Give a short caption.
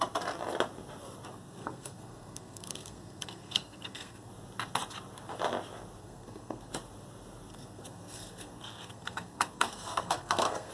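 Stiff cardstock pages of a print book being handled and turned: scattered sharp clicks and taps with short paper rustles, in three bursts as pages are turned over.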